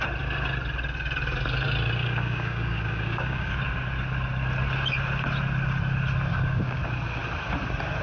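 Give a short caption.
Toyota Hilux pickup's engine running steadily at low revs while crawling off-road, with a few scattered clicks and knocks.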